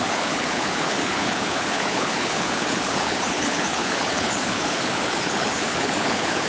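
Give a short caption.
Waterfall on a mountain stream.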